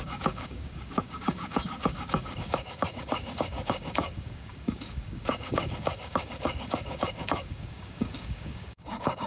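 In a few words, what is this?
knife chopping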